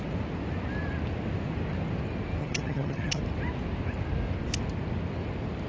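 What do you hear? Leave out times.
Steady low rumble of wind and surf.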